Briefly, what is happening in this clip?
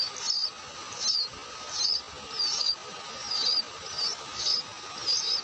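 Sooty-headed bulbul nestlings begging.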